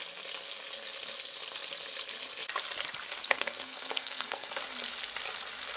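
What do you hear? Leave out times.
Butter sizzling and crackling in a hot frying pan.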